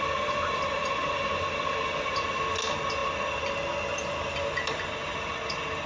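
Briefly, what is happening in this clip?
Water hissing through an old toilet tank's ballcock fill valve as the tank fills.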